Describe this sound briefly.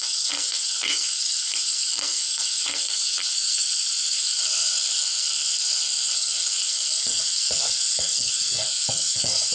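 Diced onions and sliced shiitake mushrooms sizzling steadily in a frying pan.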